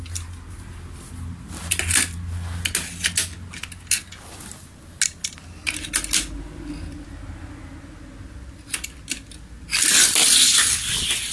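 Scattered light clicks and knocks of plastic toy-car track and die-cast toy cars being handled on a tiled floor, with a louder noisy scraping stretch lasting about a second and a half near the end.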